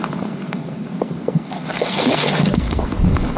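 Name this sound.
water splash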